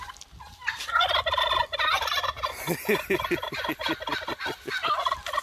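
Turkey toms gobbling, several rapid, warbling gobbles in a row starting a little over half a second in.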